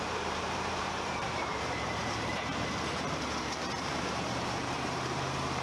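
Wood-Mizer hydraulic portable band sawmill running, its engine holding a steady pitch with the band saw noise over it as the sawhead travels along the log.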